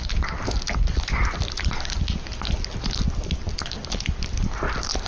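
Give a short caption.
Maltese dog gnawing a ridged dog chew stick: many irregular crunches and clicks of teeth on the chew.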